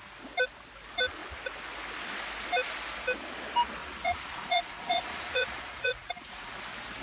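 Minelab Equinox 800 metal detector giving short target beeps, about a dozen in irregular succession, some lower and some higher in pitch, as its coil sweeps over a target in beach sand. A metal sand scoop scrapes into the sand near the end.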